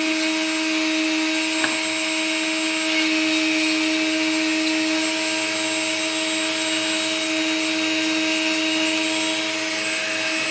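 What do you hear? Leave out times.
Handheld rotary tool running steadily at high speed with a lock pin spinning in its collet as wafers are cut from it.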